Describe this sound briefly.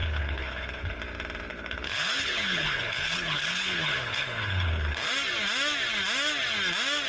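The 29cc two-bolt two-stroke engine of a large-scale RC buggy, running with its clutch removed so it revs free with no load.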